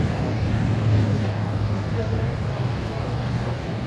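Flash-flood water rushing through a desert wash, a loud, steady churning of turbulent water with a constant low rumble underneath.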